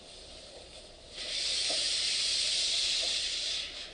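A steady hiss that starts suddenly about one and a half seconds in and stops just before the end.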